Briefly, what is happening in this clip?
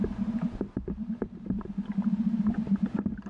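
Scuba diver breathing through a regulator underwater.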